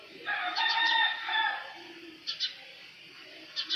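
A rooster crowing once for about a second and a half, starting about half a second in. Short high bird chirps come in pairs twice after it.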